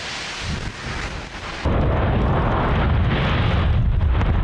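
Demolished concrete power-station chimney collapsing: a heavy crashing rumble of falling masonry and debris. About two seconds in it switches abruptly to a louder, deeper rumble.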